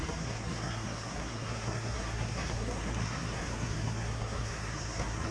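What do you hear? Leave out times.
Steady low motor hum on the water, a constant drone with a light wash of water and wind noise over it.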